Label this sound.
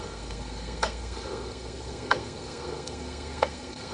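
elliptical trainer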